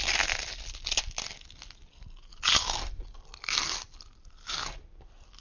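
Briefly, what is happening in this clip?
Crunchy chewing of crispy deep-fried street food close to the mouth.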